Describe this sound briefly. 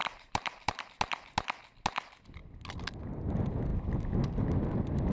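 Pistol fire in rapid strings.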